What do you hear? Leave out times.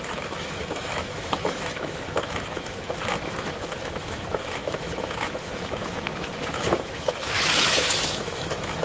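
Outdoor field recording.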